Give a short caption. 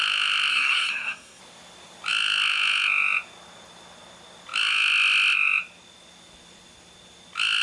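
A frog calling with its throat sac puffed out.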